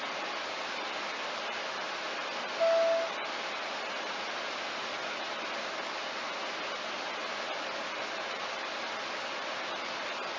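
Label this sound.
car road noise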